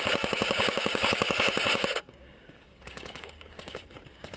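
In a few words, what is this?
airsoft gun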